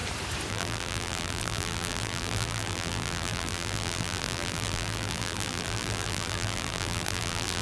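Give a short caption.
Steady heavy rain falling on grass and foliage: an even hiss of countless drops.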